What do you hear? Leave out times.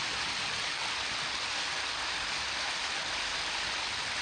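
Small spring-fed cascade: clear water pouring over a low rock lip out of a pool, a steady, unbroken splashing rush.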